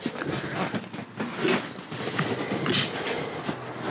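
Handling noise as a vehicle seat is lifted out of the cargo area: scattered knocks and clunks of its metal frame and plastic trim, with a sharp click about three seconds in.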